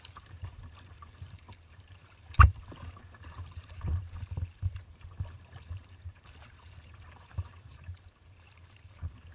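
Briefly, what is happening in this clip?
Water sloshing and slapping against a kayak's hull as it moves through choppy open water, with irregular low thumps from the chop striking the boat.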